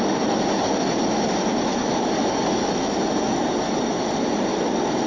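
Steady roar of gas burners firing a fire-test rig, with faint high-pitched whining tones above it.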